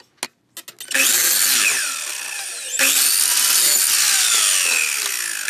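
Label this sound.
miter saw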